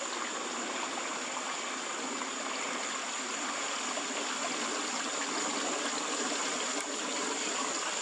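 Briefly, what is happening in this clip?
Small backyard waterfall: water trickling and splashing steadily down a short rock-lined stream into a garden pond, with a steady high-pitched whine above it.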